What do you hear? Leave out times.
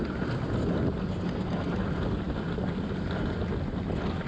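Wind rushing over the microphone of a rider-mounted camera on a moving Vekoma suspended looping roller coaster, mixed with the low rumble of the train running along its steel track. The noise is steady and loud throughout.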